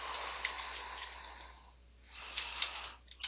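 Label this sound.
breathing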